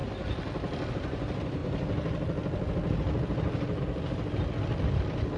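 A vehicle engine running steadily, a low even rumble with a faint hum.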